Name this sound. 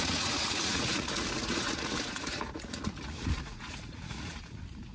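paper bag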